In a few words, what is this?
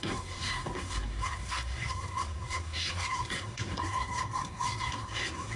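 spatula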